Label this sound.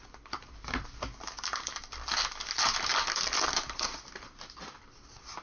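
card pack wrapper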